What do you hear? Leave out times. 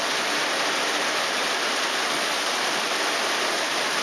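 Heavy typhoon downpour: a loud, steady, even hiss of rain pelting onto shrub leaves and the ground.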